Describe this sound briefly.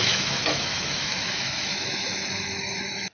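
Chopped onions, tomatoes and coriander sizzling in oil in a stainless steel pan.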